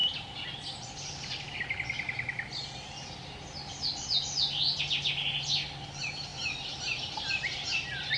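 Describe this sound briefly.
Songbirds singing.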